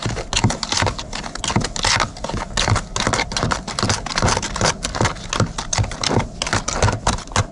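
Metal putty knife stirring and scraping a thick, quick-setting repair paste in a small plastic tub, a fast irregular run of clicks and scrapes as the blade knocks against the tub's sides and bottom.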